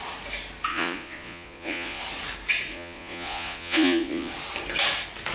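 Red-breasted parakeet clambering on a metal wire birdcage: a few scattered light knocks and rustles, with one sharper, louder sound about three and a half seconds in.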